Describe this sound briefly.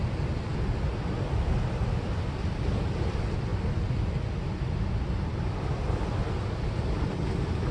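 Steady rush of turbulent water churning out of a dam spillway, a loud, even whitewater noise with no breaks.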